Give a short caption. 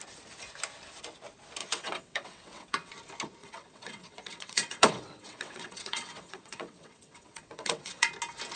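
Hand-stripping the inside of a CRT television: wires, cable and plastic and metal parts being pulled and knocked about around the picture tube, a run of scattered clicks and rattles.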